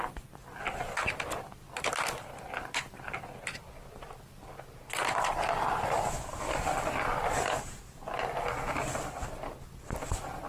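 Light-up ball of a Catit Senses Super Roller Circuit rolling through the plastic tube track, a light rumbling rattle in stretches, with scattered sharp plastic clicks and knocks as a cat bats at the track.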